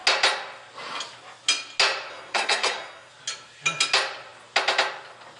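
Repeated sharp metal-on-metal clanks with ringing, about a dozen irregular strikes and then a quicker run near the end, from a hand-operated screw press being worked hard to force a seized pin out of a 1930 Model A Ford front axle assembly while the part is heated with a torch.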